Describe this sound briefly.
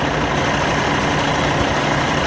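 2016 Cummins ISX15 inline-six diesel engine idling steadily at about 600 rpm.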